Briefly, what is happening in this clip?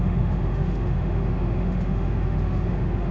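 Steady low rumble of a car idling, heard from inside the cabin.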